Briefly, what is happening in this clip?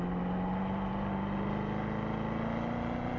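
Chevrolet Camaro SS's 6.2-litre LT1 V8, heard from inside the cabin, pulling hard at full throttle.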